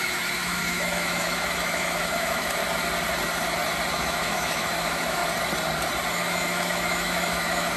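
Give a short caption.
Oster countertop blender motor running, chopping whole peanuts, tomatoes and chiles in water into a sauce.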